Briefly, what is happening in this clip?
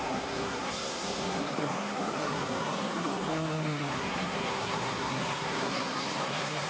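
Hong Kong double-decker tram under way, heard from on board: a steady running noise of motor hum and wheels on the rails, mixed with street traffic.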